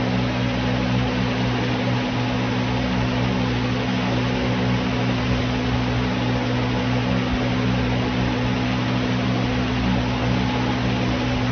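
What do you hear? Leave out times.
Steady low hum under an even hiss, unchanging throughout, with no other events.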